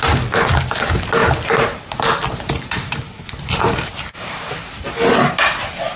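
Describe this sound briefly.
A metal spoon stirring flour and egg into a batter in a ceramic bowl, making a fast run of scraping clinks. Later come separate knocks that ring with a clear pitch, as a spoon and pan clank while vegetable filling is scooped from a frying pan into a baking tin.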